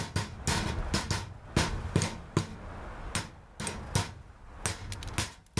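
Handling noise from baiting a wire cage trap: many irregular sharp clicks and knocks as pieces of bait are dropped into the trap and onto the snow beside it.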